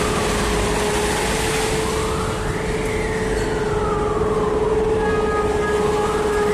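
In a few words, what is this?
electric motor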